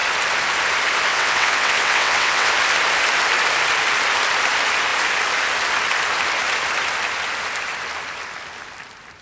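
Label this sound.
audience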